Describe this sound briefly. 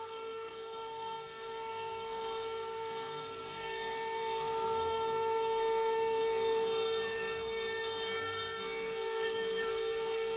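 Spindles of a three-spindle CNC router running with a steady high-pitched whine over a hiss, slotting an aluminum composite panel.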